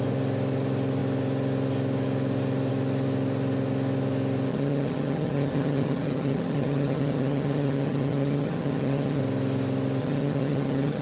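Cirrus SR22's six-cylinder piston engine and propeller droning steadily in cruise flight, heard from inside the cabin. It cuts off abruptly near the end.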